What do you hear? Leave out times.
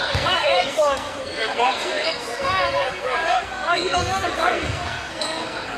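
Indoor basketball game in a gymnasium: a ball bouncing, short sneaker squeaks on the court, and several players' voices calling out, echoing in the hall.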